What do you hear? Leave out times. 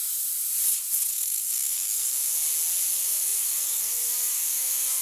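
Compressed air from an air-compressor blow gun hissing loudly against a homemade fidget spinner.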